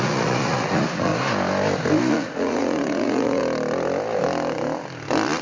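Enduro motorcycle engine revving up and down as the bike rides the dirt trail, its pitch rising and falling with the throttle. A brief louder rush of noise comes just before the end.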